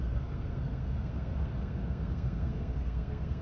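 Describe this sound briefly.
Douglas DC-3's twin radial engines and airframe rumbling steadily as the aircraft rolls fast along the runway, heard from inside the passenger cabin.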